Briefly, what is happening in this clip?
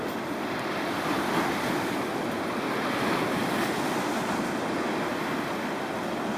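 Fast-flowing river water rushing steadily past the bank, an even watery noise.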